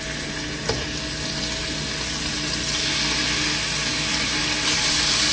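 Strips of raw sirloin sizzling in hot olive oil in a frying pan, the sizzle growing steadily louder as more pieces go into the pan. A single short tap about half a second in.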